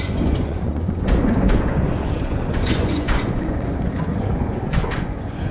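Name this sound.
noise jumble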